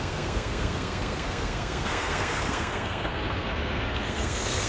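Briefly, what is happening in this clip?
Seasonal waterfall cascading over mossy boulders, running high with snowmelt and rain: a steady rush of falling, splashing water.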